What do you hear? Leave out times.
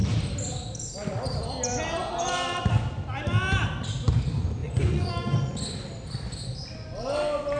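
A basketball bouncing on a hardwood gym floor during live play, repeated sharp knocks echoing in a large hall, with players' voices calling out now and then.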